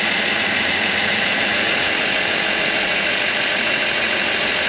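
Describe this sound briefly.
Brookstone 12-volt air compressor running steadily under heavy load, pumping a bottle to about 185–190 psi.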